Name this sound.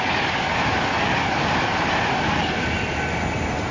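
train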